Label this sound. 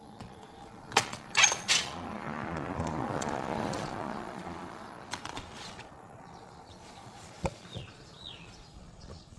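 window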